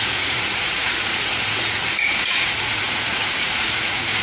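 Onions, tomatoes and chilli powder sizzling steadily in oil in a kadai. Two short clicks sound about two seconds in.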